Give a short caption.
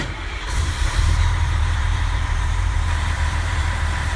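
A military truck's diesel engine just started with the key and running with a steady low rumble.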